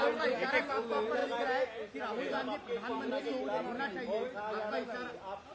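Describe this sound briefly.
Several people talking over one another, a jumble of overlapping voices with no single speaker standing out.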